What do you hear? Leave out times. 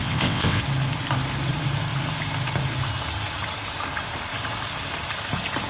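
Samosas deep-frying in hot oil over a medium flame, a steady sizzle, while spoonfuls of the oil are ladled over them.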